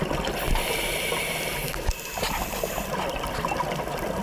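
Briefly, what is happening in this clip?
Scuba diver breathing through a regulator underwater.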